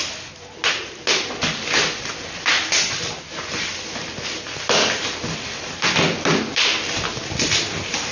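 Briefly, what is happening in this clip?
Plastic wrapping on a cardboard parcel crinkling and rustling as fingers pick and tug at it, in short irregular crackles.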